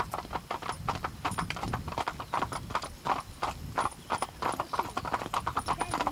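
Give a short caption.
Hoofbeats of a team of four carriage horses trotting on an asphalt road, a quick, steady clatter of many hoof strikes that grows louder as the team comes closer.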